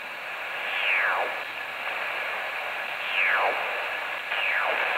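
TEN-TEC SP-325 HF receiver in USB being tuned up across the 20-metre band: a steady band hiss, with four falling tones as the dial sweeps past signals.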